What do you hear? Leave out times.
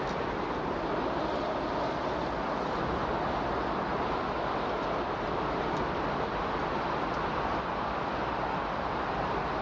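Steady, even rushing noise, a masking noise bed with no tones, beat or rise and fall, and a few faint ticks.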